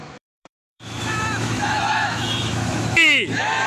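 After a brief dropout, street noise comes in: a steady traffic hum with people talking. Near the end a man shouts a slogan loudly, opening a patriotic call-and-response chant.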